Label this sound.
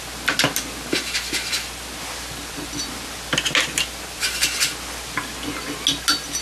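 paintbrush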